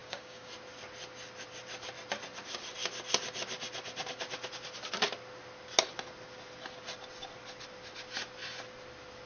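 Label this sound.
foil burnishing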